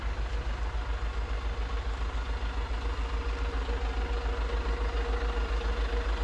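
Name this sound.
truck engine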